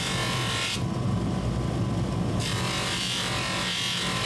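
Steady low hum of a small motor under a hissing, rubbing noise. The hiss cuts out about a second in and comes back about a second and a half later.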